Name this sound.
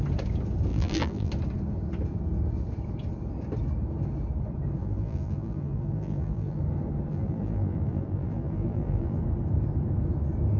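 truck engine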